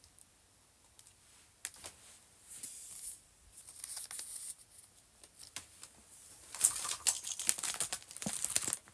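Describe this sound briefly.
Clear plastic binder sleeves crinkling and rustling as photocards are slid into their pockets, with small clicks and taps from the cards and pages.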